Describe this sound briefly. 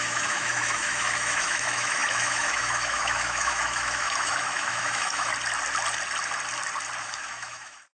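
Steady rushing noise like running water.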